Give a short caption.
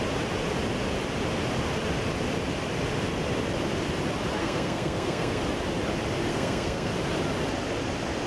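Hukou Waterfall on the Yellow River in summer flood: a huge volume of muddy water pouring over the falls, heard as a steady, unbroken rush of noise.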